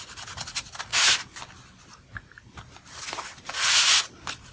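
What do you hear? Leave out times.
Hands rubbing and smoothing a handmade paper envelope flat on a tabletop.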